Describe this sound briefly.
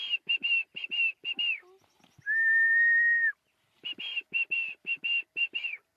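A person whistling in a repeating pattern: a long, steady note.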